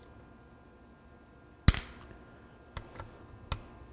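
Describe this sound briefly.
Small metal clicks and taps of a screwdriver loosening a screw on the solenoid inside a vintage 8-track tape deck.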